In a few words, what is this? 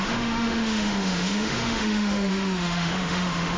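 car engine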